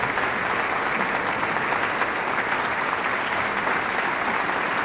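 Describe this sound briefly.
Audience applauding steadily without a break.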